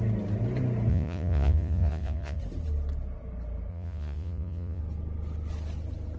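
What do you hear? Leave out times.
Hyundai Grand Starex van's engine heard from inside the cabin.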